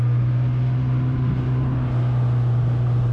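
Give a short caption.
Outboard motor on an inflatable dinghy running steadily at speed, a constant low hum over the rush of the wake.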